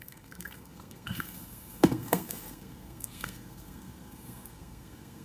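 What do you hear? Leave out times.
A few scattered soft clicks and ticks over quiet room tone.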